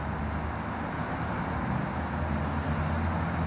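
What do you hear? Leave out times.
Road traffic noise.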